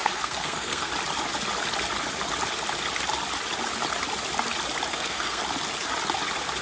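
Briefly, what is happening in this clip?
Shallow river water running steadily, with splashing and sloshing as a sluice box's mat and riffle tray are rinsed out into a gold pan. A few brief sharper sounds stand out over the water.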